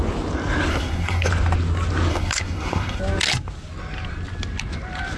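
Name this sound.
shotgun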